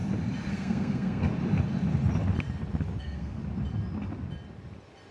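Train passing close by: a heavy, loud rumble with a few sharp clicks from the wheels and a brief hiss just after it begins. The rumble drops away about four and a half seconds in.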